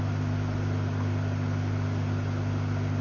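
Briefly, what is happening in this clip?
Aquarium pump humming steadily, a low even hum over a faint hiss.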